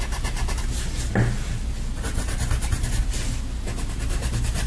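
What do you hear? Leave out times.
Quick, even back-and-forth shading strokes of a colouring tool on paper, darkening shadowed parts of a drawn tree.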